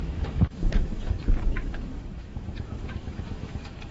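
Soft, irregular clicks and knocks over a low rumble, most of them in the first two seconds: a soldier's gear and metal canteen being handled in a war film's soundtrack.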